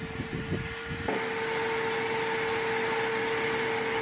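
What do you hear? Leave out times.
Vacuum cleaner motor running with a steady whine.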